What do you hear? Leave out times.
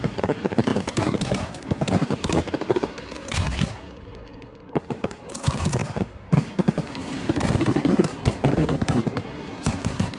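Finale barrage of a professional fireworks display: rapid volleys of shells and cakes firing and bursting in quick succession, with crackling.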